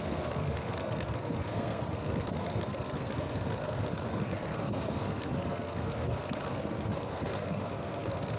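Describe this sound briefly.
A vehicle on the move: a steady engine and road rumble, with many small knocks throughout.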